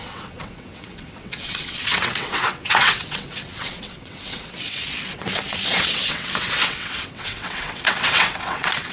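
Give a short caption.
Origami paper being handled, slid and creased by hand on a wooden table: irregular rustling bursts with sharp crackles as a large sheet is folded in half diagonally.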